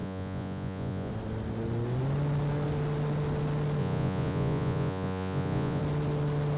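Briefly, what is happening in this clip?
Electric motor and propeller of an E-flite P-51 Mustang RC model heard from on board in flight.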